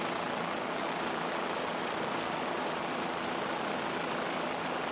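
Steady drone of a helicopter's engine and rotors, an even rushing noise with a faint low hum, unbroken throughout.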